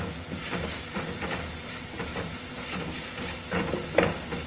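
Wooden spoon stirring and scraping frying onion and tomato paste around an aluminium pot, over a low sizzle. The scrapes and taps come irregularly, with a few louder knocks against the pot near the end.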